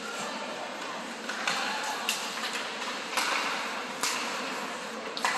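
Ice hockey game sounds: about five sharp clacks from play on the ice, spread over a few seconds, over a steady rink hiss with faint distant voices.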